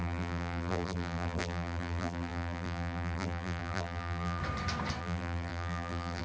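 Caterpillar scrapyard material handler's diesel engine running steadily as its grapple claw swings, with several sharp metallic clanks and a thin squeal about four seconds in.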